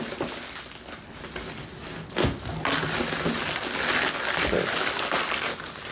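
Packaging crinkling and rustling by hand as a parcel is opened, with scattered clicks and taps, getting busier and louder from about halfway through.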